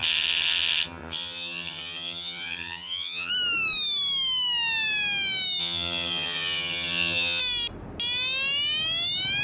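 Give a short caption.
Battery-powered police-style bicycle siren on the handlebar, running through its tones: a falling sweep.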